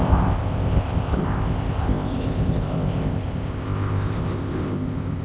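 A vehicle driving at highway speed: steady road and engine noise that eases off near the end.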